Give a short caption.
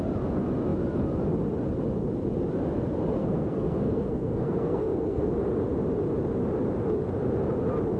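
Steady engine and road noise of a truck driving along, heard from on board.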